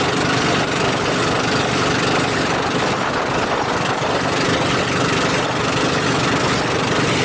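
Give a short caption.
Engine of a Philippine outrigger boat (bangka) running steadily under way, loud and unchanging.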